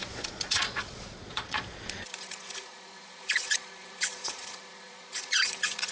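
Long ratchet-head torque wrench working an oil pump mounting bolt on an engine block: irregular sharp metal clicks and clacks, single ones at first, then small clusters about three and a half and five and a half seconds in.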